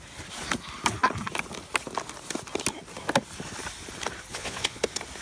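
German shepherd puppies playing in the snow: quick, irregular knocks and scuffles, with a few short whimpering cries.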